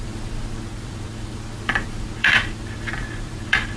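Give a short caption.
About six short, dry clicks and rustles from hands handling a plastic drinking straw and fishing line as a knot is tied.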